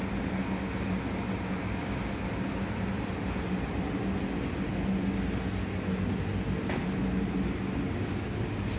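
2005 Chrysler 300's 5.7-litre Hemi V8 idling steadily.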